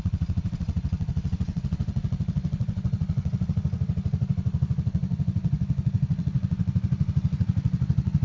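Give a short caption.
2008 Buell Blast 500's single-cylinder engine idling steadily, an even low pulse with no revving.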